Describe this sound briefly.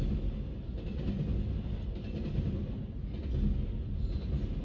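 Double-stack intermodal freight train rolling past at speed: the steady low rumble of the container well cars' wheels on the rails, heard from inside a car.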